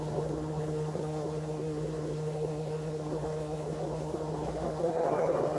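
Meditation singing bowl ringing steadily, with a low hum and a fainter higher overtone, over a haze of wind noise that swells a little near the end.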